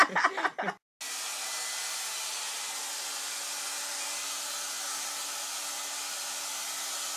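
Brief laughter and talk, then a handheld hair dryer running: an even hiss of blown air with a faint steady hum, starting suddenly about half a second in and cutting off just before the end.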